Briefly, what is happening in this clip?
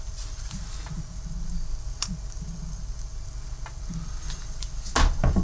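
Plastic squeeze bottle of mustard being squeezed onto a burger bun: soft, faint squishing.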